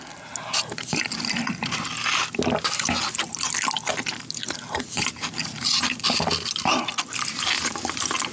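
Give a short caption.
Close-miked eating sounds: wet chewing and mouth noises of a person eating beef tartare bibimbap.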